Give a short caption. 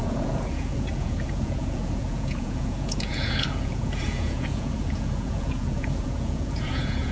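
A man crying quietly, with a few short sniffling breaths, over the low steady rumble inside a car.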